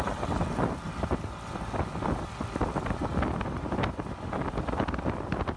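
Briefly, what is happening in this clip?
Wind buffeting a microphone over the low, steady rumble of a motorboat moving along with the kayaks.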